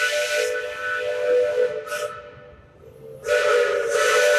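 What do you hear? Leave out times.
Steam locomotive whistle sounding a series of long blasts with short gaps between them.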